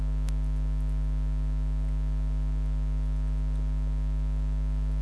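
Steady low electrical mains hum with evenly spaced overtones, with one faint click about half a second in.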